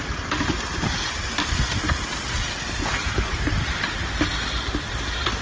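Irregular light clicks and crackles from a roll of trellis line being handled and paid out, over a steady low rumble of wind on the microphone.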